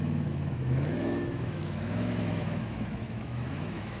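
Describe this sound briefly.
Land Rover Discovery I engine revving hard in deep snow, its pitch rising and falling.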